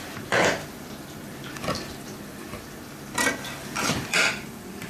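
A spoon clanking and scraping against a stainless steel pan and a wooden bowl as cooked rice is scooped out and tapped off. There are about half a dozen sharp knocks, the loudest about half a second in and again near the end.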